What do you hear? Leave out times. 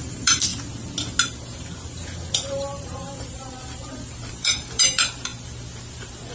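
Metal spoon and fork clinking and scraping against a plate while eating. Scattered sharp clinks.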